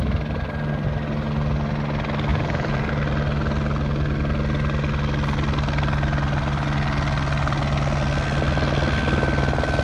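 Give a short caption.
Helicopter flying in: the rapid beat of its rotor and the steady engine sound growing louder as it approaches.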